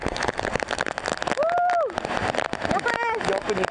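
Heavy rain, with drops striking the camera microphone as a dense, constant crackle. Over it a person gives one drawn-out shout about one and a half seconds in, and voices call out again near three seconds.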